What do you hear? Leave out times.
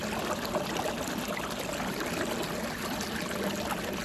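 Steady running water, like a stream trickling, as one even unbroken noise.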